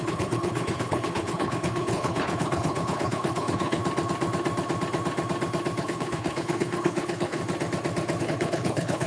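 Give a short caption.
CNY E900 portable computerized embroidery machine stitching, its needle mechanism clattering in a rapid, even rhythm. It is running smoothly, with no hitches.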